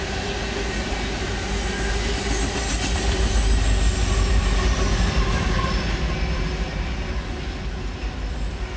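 Freight cars rolling past close by: a steady rumble and clatter of steel wheels on rail, loudest midway and easing off slightly near the end.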